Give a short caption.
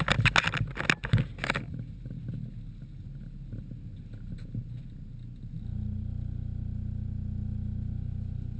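Inside the cab of a 1989 VW T3 Syncro driving slowly over a rough forest track: the engine runs with a low drone while the body and its load knock and rattle over bumps.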